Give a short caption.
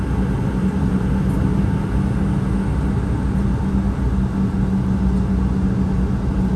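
Steady cabin noise of an Embraer E175 airliner taxiing, heard from a window seat: the jet engines' low rumble at taxi power, with a steady drone held at one pitch throughout.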